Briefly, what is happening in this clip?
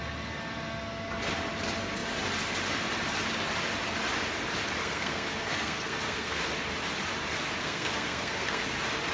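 Fully automatic horizontal hydraulic baling press running.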